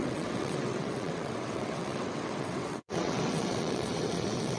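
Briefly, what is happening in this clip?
Sea waves breaking and washing up onto the shore, with wind buffeting the microphone.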